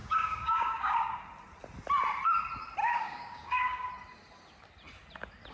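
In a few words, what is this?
dog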